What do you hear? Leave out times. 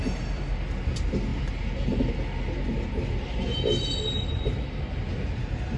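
Loaded coal hopper cars of a freight train rolling slowly past: a steady low rumble of wheels on rail, heard from inside a car.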